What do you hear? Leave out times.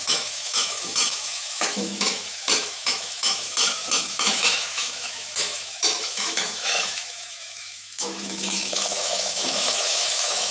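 Egg-stuffed paratha sizzling as it shallow-fries in oil in a kadai.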